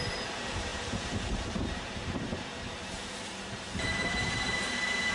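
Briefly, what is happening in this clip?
A c2c Electrostar electric multiple unit running close past the platform, its wheels rumbling on the rails under a steady high whine.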